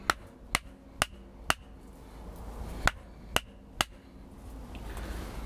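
A hatchet used as a hammer, its back striking in sharp blows: five about twice a second, a pause, then three more.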